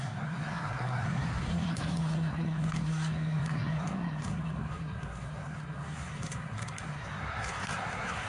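A person chewing a mouthful of beef ravioli, with a spoon scraping and clicking in the MRE pouch, over a steady low hum.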